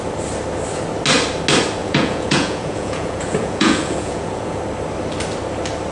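Spatula knocking against a stainless steel mixing bowl while meringue is scraped out: about five sharp knocks over two and a half seconds, starting about half a second in.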